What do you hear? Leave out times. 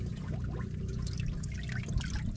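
Water splashing and sloshing in a boat's fish hold as a large green grouper is handled among other fish.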